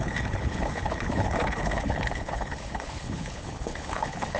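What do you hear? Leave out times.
Fat-tire mountain bike rolling along a dirt trail covered in dry fallen leaves: a steady rumble of tyre and ride noise with many small clicks and knocks from the bike over the rough ground.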